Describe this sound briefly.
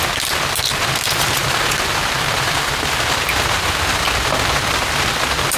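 Heavy rain falling steadily on a surface.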